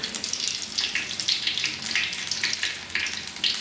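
Battered jackfruit-rind pieces deep-frying in hot oil in a wok: a continuous sizzling, crackling hiss that swells and fades unevenly.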